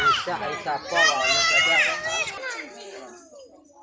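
Several voices, children's among them, chattering and calling over one another; the talk dies down in the last second or so.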